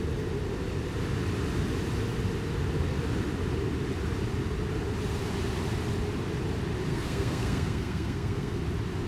Troon, Camborne, Cornwall, UK - Howling Wind
Very windy day, the sound is the wind passing over electrical wires and through the hedgerows. Recorded with DPA4060 microphones and a Tascam DR100.
31 January 2015, 11:00